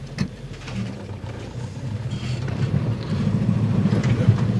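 Vehicle engine and road rumble heard from inside the cab while driving, growing louder over the first three seconds and then holding steady.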